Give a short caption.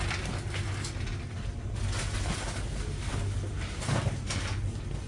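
Shop-floor ambience: a steady low hum under scattered footsteps, light taps and rustling as someone walks between the grocery shelves.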